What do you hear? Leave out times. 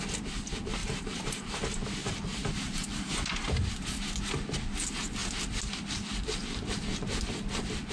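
Gloved hands handling a Nike CTR360 Maestri II soccer boot on a plywood board: scattered light taps, clicks and rubbing, over a steady low hum.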